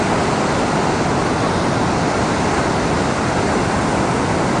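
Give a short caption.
Ocean surf washing over a rocky shore, a steady, even rush of noise with no separate wave crashes standing out.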